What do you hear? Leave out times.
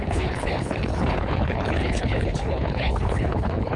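Heavy wind buffeting the microphone over the engine of a Toyota Land Cruiser Prado crawling in four-wheel drive over a mound of sand and rock.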